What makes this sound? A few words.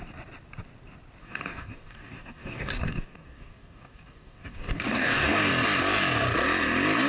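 dirt bike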